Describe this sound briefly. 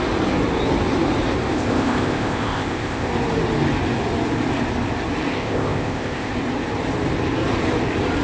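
A field of 410 sprint cars' methanol-burning V8 engines racing at speed on a dirt oval, a continuous engine din whose pitch rises and falls as cars pass and back off for the turns.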